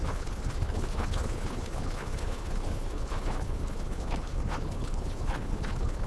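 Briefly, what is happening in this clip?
Steady rain falling, with many separate drops ticking sharply through the even hiss.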